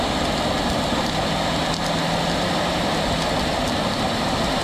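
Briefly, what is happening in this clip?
Radio-controlled fire truck sounds.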